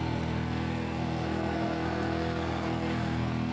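A boat's motor running steadily while the boat is under way on the river.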